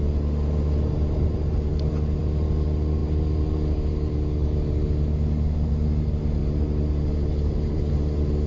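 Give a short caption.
Suzuki Hayabusa motorcycle's inline-four engine running at a steady cruising pace while ridden, holding an even, unchanging note.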